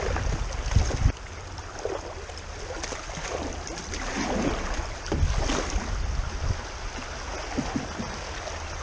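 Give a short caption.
Shallow river current rippling and rushing around a moving canoe, with paddle strokes dipping and splashing at irregular intervals and an occasional sharper knock.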